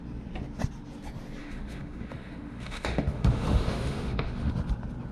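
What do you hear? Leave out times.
Handling noise from the camera being picked up and repositioned on a table: scattered clicks and knocks.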